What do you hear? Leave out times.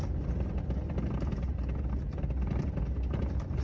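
Vehicle driving slowly on a gravel road, heard from inside the cab: a steady low rumble of engine and tyres on gravel, with a few brief sharper crunches or knocks along the way.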